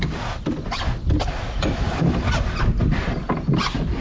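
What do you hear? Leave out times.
Irregular knocks, thumps and scrapes as a man climbs from a wooden jetty into a canoe, sits down and shifts his weight, with the hull and gear bumping against the boards.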